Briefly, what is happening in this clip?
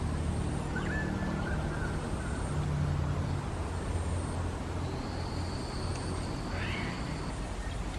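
Outdoor bush ambience.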